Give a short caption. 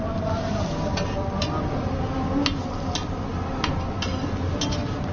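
Anda shami burger fillings frying on a street-stall griddle, with irregular sharp taps as the food is worked and turned. A steady low hum runs underneath.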